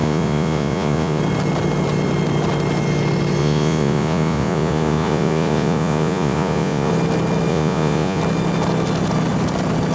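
Universal Hovercraft UH26S underway: its thrust engine and propeller run at a steady speed, a constant low drone heard from inside the cabin.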